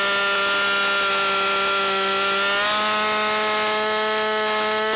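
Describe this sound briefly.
Small engine of a Basic 2000 radio-controlled aerobatic model aeroplane running in flight, heard close from a camera in its cockpit: a steady buzzing note.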